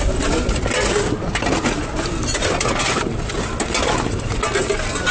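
Shovels scraping and clinking in soil and stones as a grave is filled, in irregular strokes, over a low murmur of men's voices.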